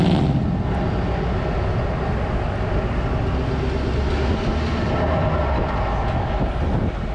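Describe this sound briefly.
Pickup truck driving slowly, its engine giving a steady low drone under tyre and road noise, with a couple of faint clicks.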